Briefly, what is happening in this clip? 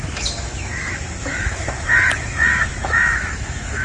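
Crows cawing again and again, a run of short calls coming in quick clusters, over a steady low rumble.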